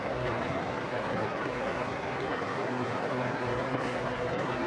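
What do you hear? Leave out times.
Diesel engines of demolition excavators and lorries running steadily together, a continuous engine din with a hum that wavers a little in pitch.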